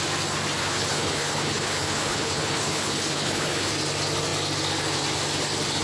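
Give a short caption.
Plaster spraying machine running steadily: its motor and pump hum while compressed air hisses from the spray lance as gypsum plaster is sprayed onto a wall.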